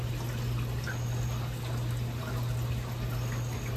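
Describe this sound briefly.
Steady heavy rain falling, with water pouring and dripping, without thunder.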